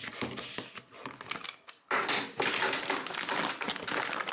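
Plastic vacuum-storage bag around a 3D-printer filament spool crinkling and rustling as it is handled. The sound dies down briefly around the middle, then comes back louder with a sudden start about two seconds in.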